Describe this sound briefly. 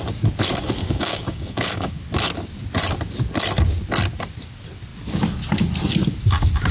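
Mostly near silence, broken by faint, scattered clicks and scrapes of the blower motor's mounting screws being turned into the plastic housing.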